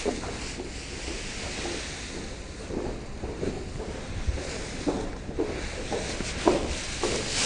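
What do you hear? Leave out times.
Fresh green hop cones rustling as they are tipped out of a hessian sack onto the kiln floor, with boots shuffling through the loose hops.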